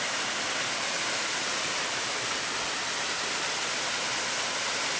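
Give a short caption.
Small waterfall spilling into a plunge pool: a steady, even rush of falling and splashing water.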